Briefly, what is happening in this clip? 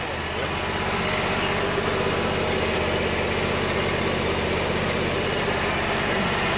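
Engine of a Toro compact utility loader running steadily.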